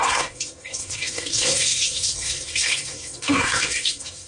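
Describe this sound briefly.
Water poured from a plastic dipper, splashing over a baby monkey and onto a wet concrete floor in several separate pours, with water scooped from a plastic basin between them.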